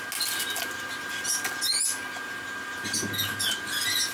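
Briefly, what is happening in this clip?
Small scattered clicks, scrapes and squeaks of fingers handling the metal bucket and coupler of a full-metal diecast RC excavator, over a faint steady high whine.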